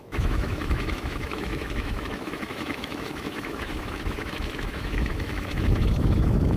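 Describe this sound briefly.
Geothermal vent gushing and churning, a dense steady rush of hot water and steam.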